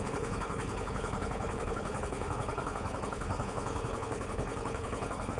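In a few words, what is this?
air compressor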